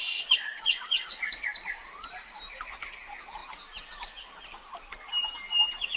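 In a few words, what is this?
birdsong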